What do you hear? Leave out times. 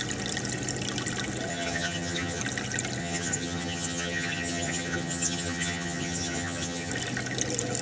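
Aquarium filter and air bubbles: a steady bubbling and trickling of water with fine crackling pops, over a low steady hum from the pump.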